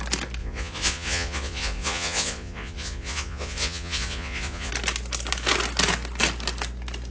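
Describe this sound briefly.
Plastic bag of frozen mixed vegetables crinkling and rustling in the hands as it is handled and emptied into a frying pan, in irregular crackly bursts.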